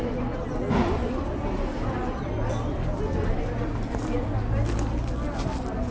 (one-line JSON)
{"title": "Chihuahua, Bellavista, León, Gto., Mexico - One of the places where COVID-19 vaccines are given to people 40 to 49 years of age. This time it is the second dose of AstraZeneca. C.A.I.S.E.S.", "date": "2021-09-13 12:46:00", "description": "I made this recording on September 13th, 2021, at 12:46 p.m.\n*When trying to amplify this file, it showed an error and did not allow anything to be done. I am uploading the original file of the recording.\nI used a Tascam DR-05X with its built-in microphones and a Tascam WS-11 windshield.\nOriginal Recording:\nType: Stereo\nUno de los lugares en los que aplican vacunas contra COVID-19 a personas de 40 a 49 años de edad. Esta vez es la segunda dosis de Astrazeneca. C.A.I.S.E.S.\nEsta grabación la hice el 13 de septiembre de 2021 a las 12:46 horas.\n*Al intentar amplificar este archivo marcaba un error y no dejaba hacerle nada. Estoy subiendo el archivo original de la grabación.\nUsé un Tascam DR-05X con sus micrófonos incorporados y un parabrisas Tascam WS-11.", "latitude": "21.12", "longitude": "-101.69", "altitude": "1800", "timezone": "America/Mexico_City"}